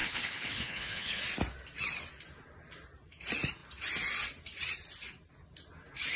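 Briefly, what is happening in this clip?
Small electric gear motors of a RoboRobo kit robot whirring in many short stop-start bursts as it is driven forward, backward and turned.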